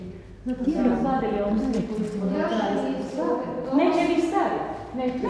Jurandvor, island Krk, Croatia, St.Lucy's church - neglected "sacred things"
walking towards and entering a small church where the "Bascanska ploca" was discovered(a pluteus with old slavic characters chiselled out in stone, crucial document of Croatian history);since 1100 till 1850 it lay forgotten on the floor;in the decade of strong patriotic pathos (1990-ties) the church was full of moist, scorpions could be seen around; commentaries of 2 women who opened the church for us are related to that subject
20 June 1997, 11:00